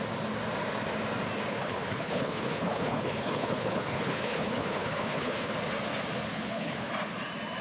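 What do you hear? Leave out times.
Steady rushing noise of surf and wind.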